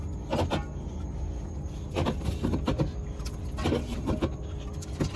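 Aluminium soda cans set down one after another on a glass refrigerator shelf. Each makes a short, sharp clink as it meets the glass and knocks against the cans beside it, about one every second, some doubled.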